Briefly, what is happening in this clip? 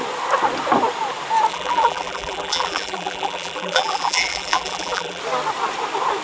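Claw hammer driving nails into wooden roof boards.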